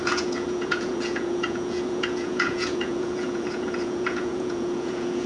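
Silicone spatula scraping melted butter out of a small plastic tub, with a string of light, irregular ticks and clicks as it knocks against the tub, the loudest about two and a half seconds in. A steady hum runs underneath.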